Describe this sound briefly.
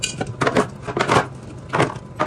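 Light, irregular clicks and knocks as aluminium soda cans are handled and set into a clear plastic can organizer.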